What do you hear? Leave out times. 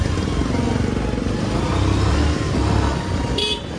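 Bajaj Pulsar 150's single-cylinder engine running as the motorcycle is ridden, with steady wind and road noise on the helmet-mounted microphone.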